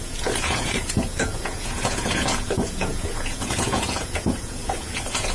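Steel ladle clinking and scraping against a stainless-steel pot, with irregular light clicks, as hot milk is stirred and ladled up and poured back in.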